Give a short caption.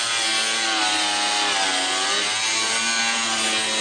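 Cordless angle grinder cutting through a plastic oil container. The motor's pitch dips and recovers as the disc bites into the plastic.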